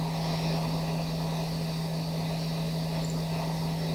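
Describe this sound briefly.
YCS R1 Pro hot air rework station blowing steadily from its nozzle onto an IC, a steady rush of air over a low hum, while the solder reflows to seat the chip.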